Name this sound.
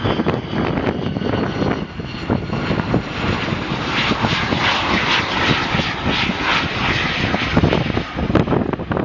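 jet engine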